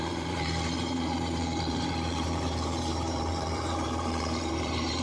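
A farm diesel engine running steadily, a low, even hum that does not change.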